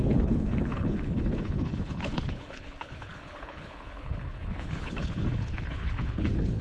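Wind buffeting the camera microphone while riding a hybrid bicycle without suspension down a dirt trail, with scattered clicks and rattles from the bike over the rough ground. The wind rumble eases about two and a half seconds in and builds again near the end.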